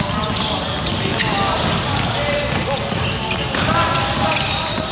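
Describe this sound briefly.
Basketballs bouncing on a wooden gym floor, scattered sharp thuds at irregular moments, under the continuous chatter and calls of many players.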